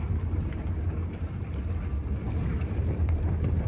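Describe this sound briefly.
A moving road vehicle heard from inside the cabin: a steady low engine and road rumble, with a few sharp clicks or rattles from the bodywork.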